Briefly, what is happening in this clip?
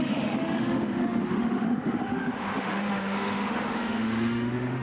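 Car engines accelerating as several cars pull away and pass one after another. The engine notes rise and fall repeatedly through the gears and overlap one another.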